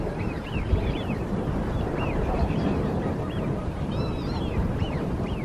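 A flock of birds calling: many short, arched calls overlapping several times a second, over a steady low rumble.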